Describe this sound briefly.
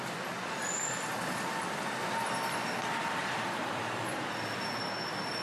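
Steady street traffic noise from passing vehicles, an even wash without a break.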